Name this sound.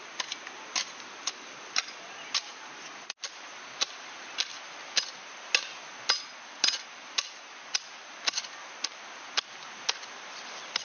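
shovel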